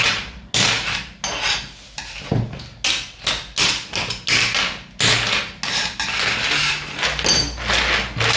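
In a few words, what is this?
3D print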